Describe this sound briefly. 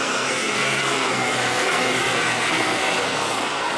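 Racing kart engine running at speed, a steady wavering note under a dense hiss.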